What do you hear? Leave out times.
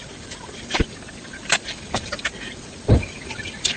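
Table-top craft handling.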